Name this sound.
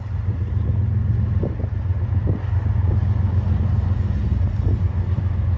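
diesel locomotive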